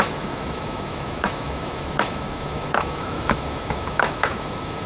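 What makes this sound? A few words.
clicks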